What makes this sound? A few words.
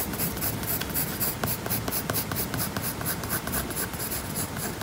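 pencil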